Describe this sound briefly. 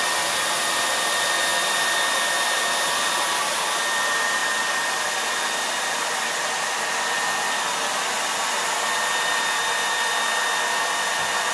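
Handheld hair dryer running steadily: a rush of air with a steady high-pitched motor whine on top.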